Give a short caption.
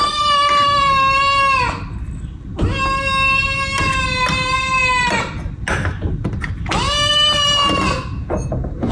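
Siamese-mix kitten meowing over and over.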